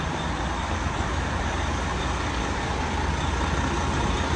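A city bus's diesel engine running close by with a steady low rumble, amid street traffic noise.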